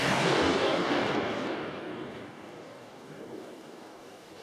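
A single .50 BMG rifle shot from a Steyr HS 50-M1 fitted with a Barrett M95/M99 muzzle brake: one sharp blast at the very start, followed by a long echoing tail that fades away over about three seconds.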